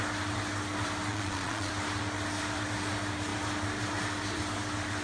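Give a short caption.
Steady machine hum: one constant low tone over a low rumble and an even soft hiss, unchanging throughout.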